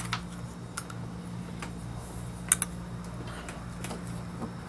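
Scattered light clicks and taps of tobacco pipes being picked up and handled, with one sharper double click about two and a half seconds in, over a steady low hum.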